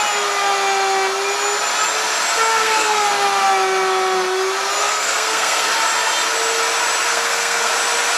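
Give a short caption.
Table-mounted wood router running with a steady high whine, its pitch sagging repeatedly in two spells as the bit takes a deep cut through a plywood block fed back and forth along the fence to rout a half-inch slot.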